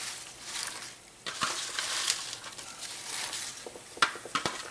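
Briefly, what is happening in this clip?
Baby spinach leaves rustling as they are handled and dropped into a pot of hot water, with the clear plastic tub they come from crackling and clicking several times.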